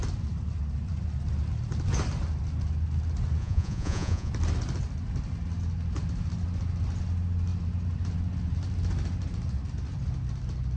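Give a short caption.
Inside a moving 2016 Blue Bird Vision school bus: a steady low engine and road drone.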